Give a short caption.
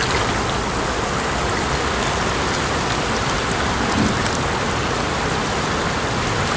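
The fast-flowing Swat River: a steady wash of moving water.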